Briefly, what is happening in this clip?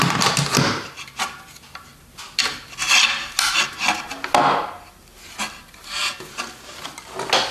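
Hands handling a large ash slab and wooden tools: a run of short, irregular scrapes, rubs and knocks of wood sliding on wood.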